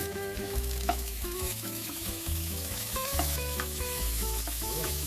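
Butter sizzling as it melts in a hot nonstick wok, pushed about with a spatula; the sizzle starts as the butter hits the pan and then carries on steadily.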